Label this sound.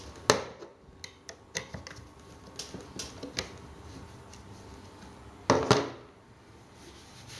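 fan parts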